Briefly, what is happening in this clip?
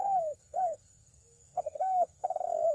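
Spotted dove cooing: phrases of several short, arched coos.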